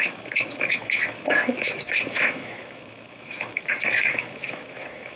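Tarot deck being shuffled by hand: cards sliding and snapping against each other in quick, faint clicks. The shuffling pauses about two and a half seconds in, then resumes in a short cluster and a few scattered clicks.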